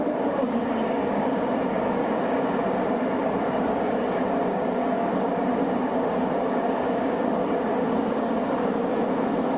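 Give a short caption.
Subway train running steadily at speed through a tunnel, heard from the front of the train: an even, continuous running noise of wheels on rail and motors, with no stops or distinct clicks.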